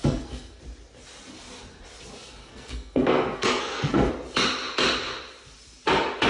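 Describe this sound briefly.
Tapping blocks knocked against the edge of a row of laminate floor planks, driving the locking joints home with light taps.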